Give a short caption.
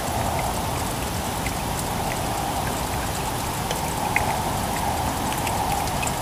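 Water trickling steadily in a shallow stream, with scattered small drips and splashes.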